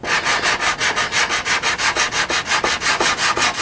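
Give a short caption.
Sandpaper being rubbed by hand over a hardened filler wing fillet on a balsa model airplane, feathering its edge.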